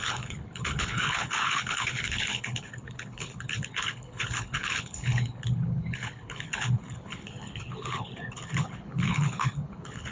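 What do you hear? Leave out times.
Thin metallic foil paper crinkling and rustling in irregular bursts as it is folded and pressed flat by hand.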